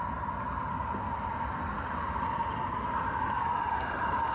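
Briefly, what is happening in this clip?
A 16mm-scale live-steam garden-railway locomotive and its coaches running past.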